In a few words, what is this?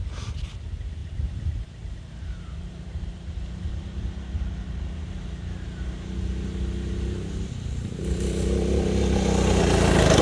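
vehicle engine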